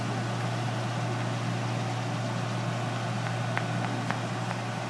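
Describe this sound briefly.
A steady low mechanical hum, even throughout.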